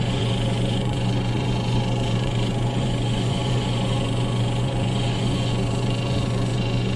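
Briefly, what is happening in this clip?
Lapidary end lap sander running steadily with a strong low hum, a dopped gemstone held against its spinning sandpaper disc to sand it.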